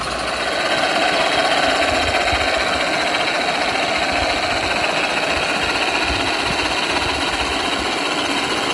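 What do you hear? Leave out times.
Live-steam garden-railway model of a Class A Climax geared locomotive running with a train: a steady, rhythmic beat of steam exhaust with hiss.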